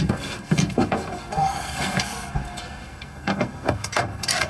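Cordless Ryobi drill-driver driving a screw into a wooden cabinet divider in short bursts, among irregular sharp knocks and clicks of the tool against the wood.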